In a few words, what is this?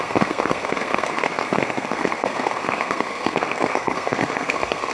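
rain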